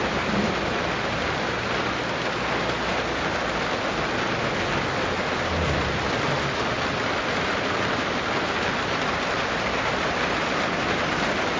Barreiro, Puerto la Paloma, Departamento de Rocha, Uruguay - la paloma - raining
Heavy rain and some voices.